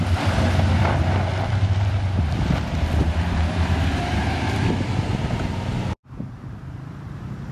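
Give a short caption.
Jeep Liberty engines running steadily at low speed as the SUVs crawl over dirt and sand trails, with two stretches of rushing noise over the engine.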